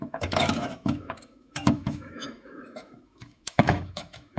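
Scattered light clicks and knocks of an Ethernet cable's plug being pushed and fumbled against the metal PCIe bracket and case slot pieces, unable to seat in the network card's socket because the case pieces are too thick. Two sharper clicks, about three and a half seconds in and near the end.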